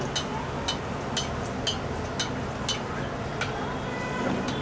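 Besan-battered green chillies deep-frying in hot oil in a metal kadhai, the oil sizzling and bubbling steadily. Sharp ticks come through about twice a second.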